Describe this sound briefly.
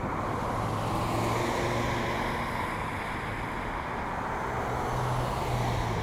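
Road traffic passing close by.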